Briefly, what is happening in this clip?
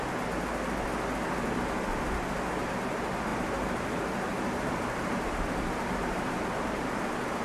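Steady low hiss of background noise with no distinct events.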